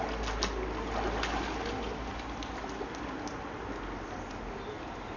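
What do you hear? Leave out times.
Water splashing and dripping as a fishing magnet on a wet rope is hauled up out of canal water.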